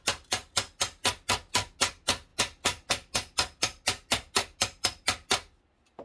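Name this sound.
hammer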